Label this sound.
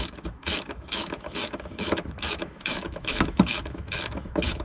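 ratchet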